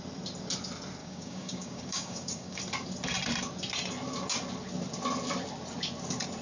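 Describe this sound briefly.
Scattered light taps and clicks of a metal cookie cutter and flat press plate being handled on a disc of dalgona sugar candy.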